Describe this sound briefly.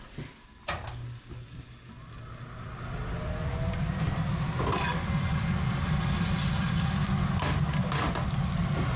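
Ginger slices sizzling in hot oil in a frying pan.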